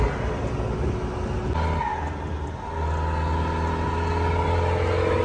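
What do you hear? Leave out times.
Turbocharged engine of a doorless modified Mahindra Thar heard from inside the open cabin, pulling under load.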